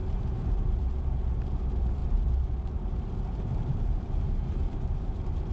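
Steady low rumble of a car driving on a wet road, heard inside the cabin: tyre and road noise with the engine underneath.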